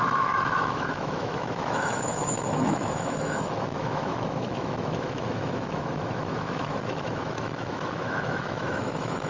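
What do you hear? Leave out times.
Steady road and engine noise of a car driving along an expressway, heard from inside the cabin.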